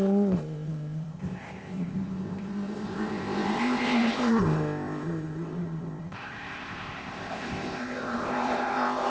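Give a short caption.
Rally car engines at full throttle on a tarmac stage.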